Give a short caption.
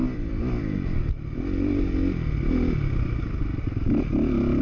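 Dirt bike engine revving hard and close-up, its pitch rising and falling over and over as the rider accelerates, shifts and chops the throttle through the course.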